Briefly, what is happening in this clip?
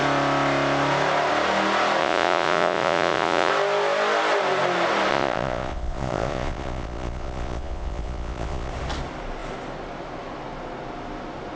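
Pump-gas 496 cu in big-block Chevrolet V8 with a hydraulic roller cam and a 1000 CFM carburettor running on an engine dynamometer.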